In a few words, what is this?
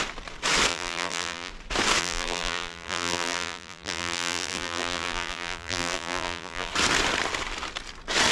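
footsteps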